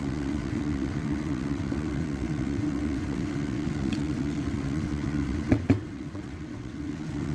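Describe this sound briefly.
Steady low mechanical drone.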